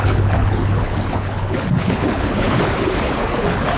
風櫃洞, Magong City - Wave
Wave, Next to the rock cave
Zoom H6 + Rode NT4